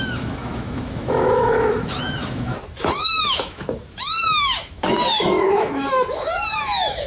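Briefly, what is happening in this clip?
Young kittens meowing over and over in short rising-and-falling cries. The first few cries are high-pitched.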